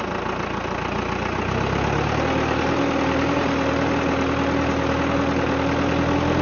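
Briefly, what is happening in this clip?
Deutz-Fahr Agroplus 90 F tractor's diesel engine running as the tractor drives.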